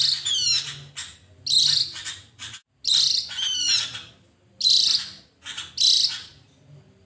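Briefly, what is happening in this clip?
Javan grey-throated white-eye (opior Jawa) singing.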